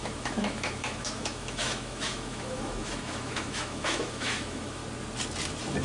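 Scattered light taps and rustles of hands patting and turning a blue corn tortilla on a pan and handling the plastic sheet of a tortilla press, over a faint steady low hum.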